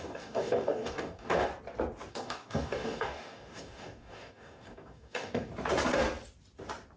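Cardboard box and clear plastic tray of an action figure being handled and pulled apart: irregular rustling and scraping, with two sharper knocks, about one and a half seconds in and about six seconds in.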